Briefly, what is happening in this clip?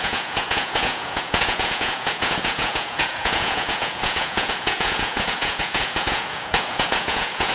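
A sawa, a long Philippine string of firecrackers hung on a pole, going off in a continuous, rapid crackle of bangs.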